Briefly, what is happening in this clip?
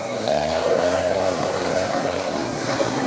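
Several off-road motorcycle engines revving and running, their pitches rising and falling over one another.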